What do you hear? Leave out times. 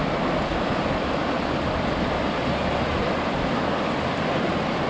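Rushing river: a steady wash of fast, shallow water running over rocks.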